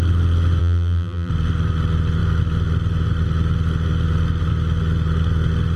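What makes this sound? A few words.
airplane engine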